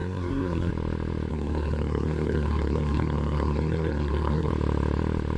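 MV Agusta Dragster 800 RR's three-cylinder engine idling steadily through a Competition Werkes slip-on exhaust after a cold start. The sound cuts off abruptly at the end.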